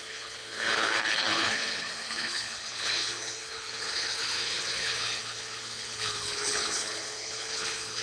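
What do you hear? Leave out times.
Small electric radio-controlled helicopter (T-Rex 450 clone) in flight: the high whine of its motor and spinning rotor blades, swelling louder several times with its pitch sliding up and down as it manoeuvres.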